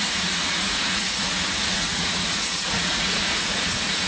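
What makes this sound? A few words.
steam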